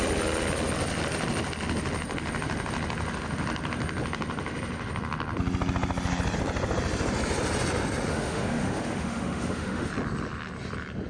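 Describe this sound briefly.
Bell 505 Jet Ranger X helicopter, its single turboshaft engine and two-blade main rotor running at flight speed and lifting off close by, with a high turbine whine over the rapid beat of the rotor.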